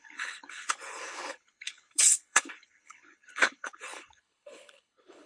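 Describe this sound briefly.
Close-up eating sounds of a man eating cooked snails by hand: short, sharp sucks and slurps at the shells, chewing, and small clicks of shell, coming in irregular bursts.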